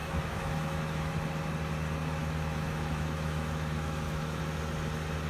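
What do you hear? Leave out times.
Heavy snowplow's diesel engine running at a steady working note.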